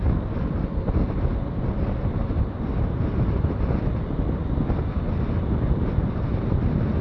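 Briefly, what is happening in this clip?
Steady wind rushing over the microphone of a camera carried on a moving mountain bike, with road traffic running alongside.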